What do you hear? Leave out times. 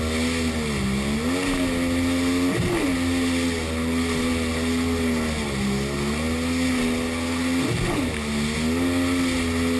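Jet ski engine running steadily at speed, its pitch dipping briefly and coming straight back up about a dozen times, each time with a thump, as the craft runs over chop.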